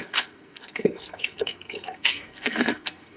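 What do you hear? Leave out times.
A person biting kernels off an ear of corn on the cob and chewing, close to the microphone, with irregular crunches and wet mouth sounds.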